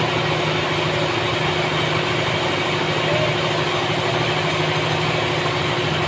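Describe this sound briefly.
Band sawmill machinery running with a steady mechanical hum.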